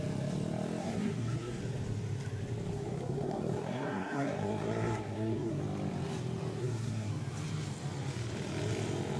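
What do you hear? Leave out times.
Dirt bike engine revving up and falling back over and over as the motorcycle accelerates down the straights and shuts off into the turns of a dirt track.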